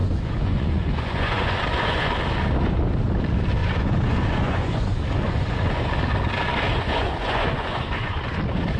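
Wind buffeting the microphone of a skier going downhill, with skis hissing and scraping over the snow, the hiss swelling every couple of seconds with each turn.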